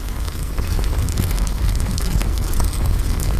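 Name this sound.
crackling noise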